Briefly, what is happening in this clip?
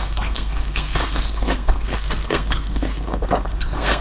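Close-miked eating: wet chewing and crunching of wide flat noodles and bok choy, with many short mouth clicks.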